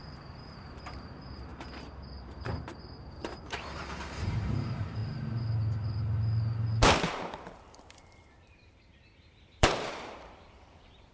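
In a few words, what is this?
pistol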